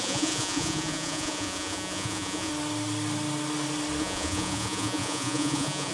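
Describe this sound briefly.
Cordless drill boring into the bathroom wall.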